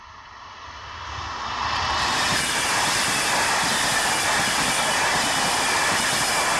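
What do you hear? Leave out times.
Passenger train passing a level crossing: a faint steady whine as it approaches.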